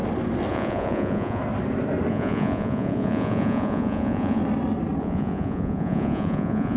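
Display jet aircraft flying high overhead: a loud, steady rumble of jet engine noise.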